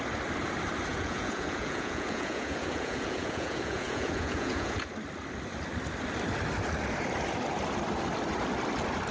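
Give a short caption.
Shallow river water running over stones.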